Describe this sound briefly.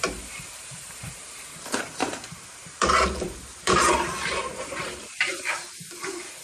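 Oil sizzling as fritters deep-fry in an aluminium kadai, with scattered clinks and scrapes of a steel slotted spoon against the pan and a steel plate as the fried bhajia are lifted out.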